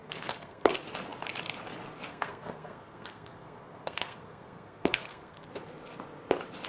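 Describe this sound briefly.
A metal hand scoop digging into a plastic tub of dry, gritty potting mix: irregular crunching scrapes as soil is scooped and tipped into a plastic container, a few strokes louder than the rest.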